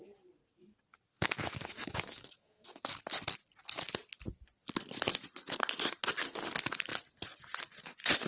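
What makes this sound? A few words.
paper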